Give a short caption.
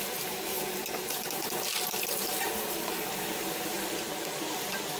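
Soapy water sloshing and splashing in a plastic bucket as antenna rods are washed by hand, with scattered sharp clicks as the metal rods knock together and against the bucket.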